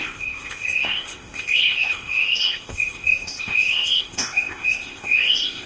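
An animal calling over and over, about once a second: each call is a short rising note followed by a few clipped notes at one pitch.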